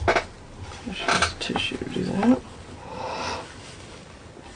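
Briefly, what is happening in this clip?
Soft, half-whispered speech in a small room.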